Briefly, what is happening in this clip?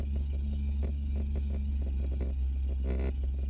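Kawasaki stand-up jet ski's engine running steadily at speed, with frequent irregular knocks as the hull slaps over the water.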